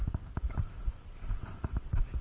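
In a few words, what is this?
footsteps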